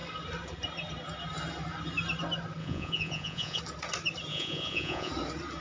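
Baby chicks peeping in short runs of small, high, rising chirps, with one longer, steadier peep about four and a half seconds in. A steady low hum runs underneath, and a single sharp click comes about three and a half seconds in.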